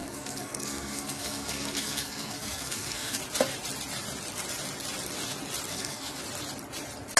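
Plastic-gloved hands spreading and pressing sticky seasoned rice onto a sheet of dried seaweed (gim), giving a steady soft crackle of glove plastic and rice. There is a short click about halfway and a sharper one near the end.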